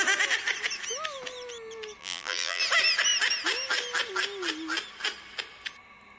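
High-pitched laughter in rapid giggling pulses: a short burst at the start and a longer one from about two and a half seconds in, then only a faint steady hum.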